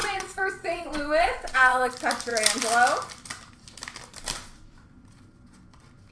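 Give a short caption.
Upper Deck SP Authentic hockey card packs being torn open by hand, their wrappers crinkling and the cards being handled.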